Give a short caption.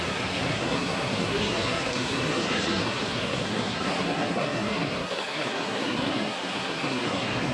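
Airbus A320's two IAE V2527-A5 turbofan engines running at low taxi power, a steady jet rush with faint tones.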